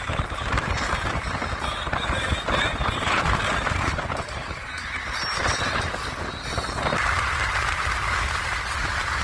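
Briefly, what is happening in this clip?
Road and wind noise heard from inside a moving car: a steady low rumble with a rushing hiss over it.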